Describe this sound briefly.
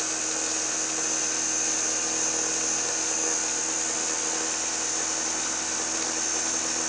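Electric mini chopper grinding whole spices that are still coarse into a fine masala powder, its motor running steadily with a high whine.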